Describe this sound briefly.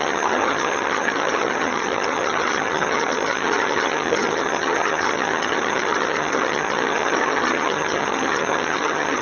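Shallow rocky stream running and spilling over a low rock ledge into a pool, a steady splashing water sound.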